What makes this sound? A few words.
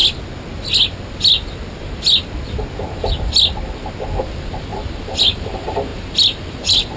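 sparrow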